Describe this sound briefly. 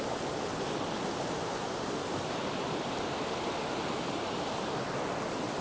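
Steady rushing of whitewater in a fast stream rapid.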